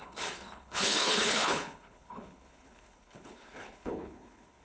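Cordless drill with a crosshead bit driving a 100 mm wood screw into timber: a brief burst, then a loud run of almost a second. A few light knocks follow.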